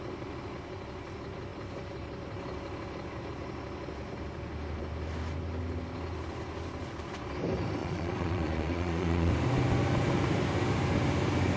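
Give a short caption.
On-board sound of a 2009 NABI 416.15 transit bus with a Caterpillar C13 diesel and ZF six-speed automatic.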